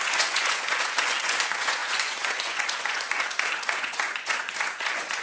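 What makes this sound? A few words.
applause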